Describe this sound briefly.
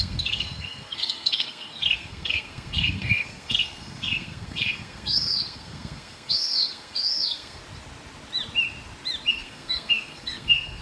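Small birds chirping and singing: a busy run of short rapid chirps and whistled notes.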